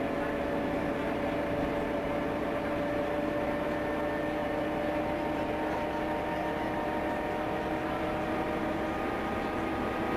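MCW Metrobus diesel bus running steadily, heard from inside the passenger saloon: an even engine drone with a few steady whining tones over road and body noise.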